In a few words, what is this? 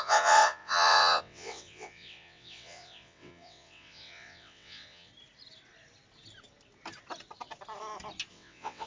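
chicken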